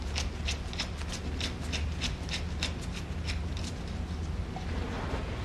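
Steel lock nut being spun by hand down the threaded rod of a 2014 Suzuki GSX-R750 front fork: light metallic ticks, about four a second, stopping about four seconds in. A low steady hum runs underneath.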